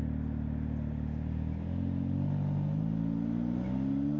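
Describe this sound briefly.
Stage 2 tuned Audi S3 8V's turbocharged 2.0-litre four-cylinder, fitted with a cold air intake and downpipe, running loud under way.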